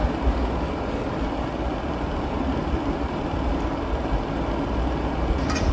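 Steady low background rumble, with a few sharp taps near the end as a chef's knife cuts a tomato into wedges on a plastic cutting board.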